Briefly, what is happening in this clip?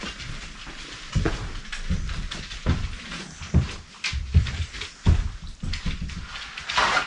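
A dog panting rapidly and unevenly.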